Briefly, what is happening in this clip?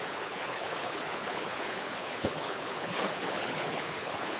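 Water pouring out of a concrete culvert pipe into a muddy stream: a steady, unbroken rush of falling, churning water.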